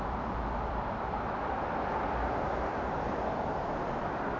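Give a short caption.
Cars passing on a city street.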